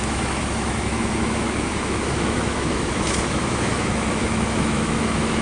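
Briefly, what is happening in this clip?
Boat engine running steadily, a constant low drone with a steady hum.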